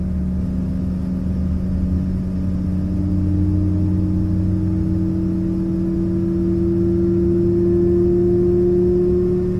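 Embraer ERJ-135's Rolls-Royce AE 3007 turbofan heard from inside the cabin while spooling up during engine start: a steady low hum with a whine that rises slowly in pitch and grows louder toward the end.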